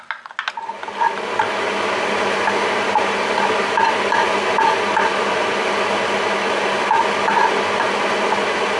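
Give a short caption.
A utensil clinks rapidly against a glass jar as a cream and curry sauce is stirred until smooth.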